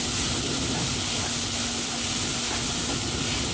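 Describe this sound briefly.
Cauliflower rice sizzling in an oiled frying pan while a wooden spatula stirs and scrapes through it, with a few sharp knocks of the spatula against the pan. A steady low hum runs underneath.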